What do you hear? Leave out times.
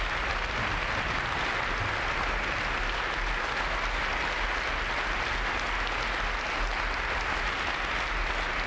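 Large theatre audience applauding steadily during the curtain call.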